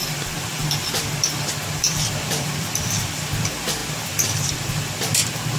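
Metal fork clinking and scraping lightly on a ceramic plate: a scattering of small, sharp ticks over a steady low hum.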